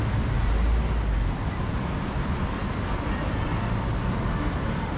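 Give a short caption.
City street traffic.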